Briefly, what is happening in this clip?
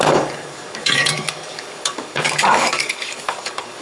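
Knocks and metallic clinks as a circuit board and small hand tools are handled on a workbench.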